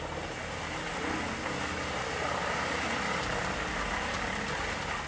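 Vermeer WC2500XL whole-tree chipper running steadily under load, its 213-horsepower engine rumbling while the infeed pulls tree stems in and chips them.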